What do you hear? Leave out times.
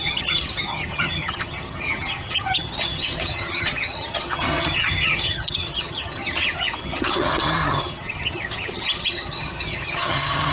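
Pekin ducklings peeping over and over.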